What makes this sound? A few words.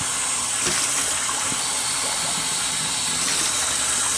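faucet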